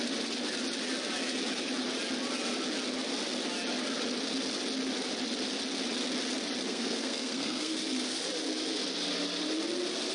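Drag race car engines running loud and steady at the starting line. Near the end the pitch climbs as an engine is revved.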